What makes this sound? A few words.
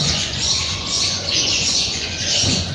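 bird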